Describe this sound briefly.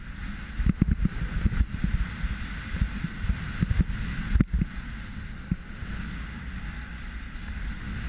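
Wind rumbling over an action camera's microphone during a downhill ski run, with the hiss of Atomic Crimson ski edges scraping across packed groomed snow, swelling several times as the skis turn. A few sharp knocks cut through the noise.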